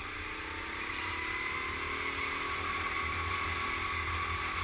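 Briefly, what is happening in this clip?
Rental go-kart engine heard onboard at racing speed.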